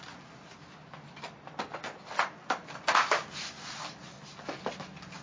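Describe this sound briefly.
Plastic IKEA Runnen decking tiles being handled, set down and clicked into one another on a balcony floor.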